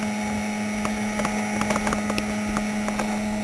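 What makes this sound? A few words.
boat engine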